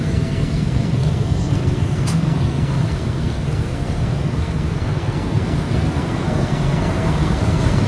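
Steady low rumble of a motor vehicle's engine and road noise, with a faint high squeal dying away at the start and a single sharp click a little under two and a half seconds in.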